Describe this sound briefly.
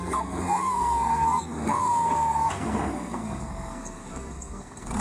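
Light dump truck's diesel engine running while the bed is tipped up.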